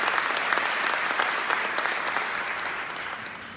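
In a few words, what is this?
applause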